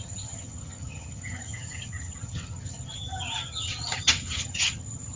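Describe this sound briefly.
A steady high-pitched insect drone, like crickets, with small birds chirping now and then.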